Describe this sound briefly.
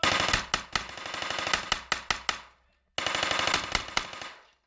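Live small-arms fire at close range.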